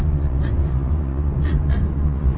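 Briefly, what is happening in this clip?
Steady low road and engine rumble heard from inside the cabin of a car driving along at speed.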